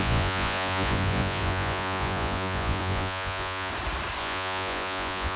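Small surf washing up onto a sandy beach: an even rush of water, with a heavier low rumble that eases off about three seconds in.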